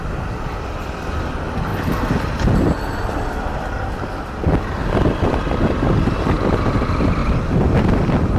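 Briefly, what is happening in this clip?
Honda X-Blade 160 single-cylinder motorcycle being ridden through city traffic, its engine and road noise mixed with wind buffeting the microphone.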